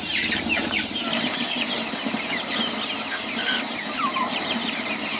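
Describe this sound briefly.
A flock of young chickens peeping.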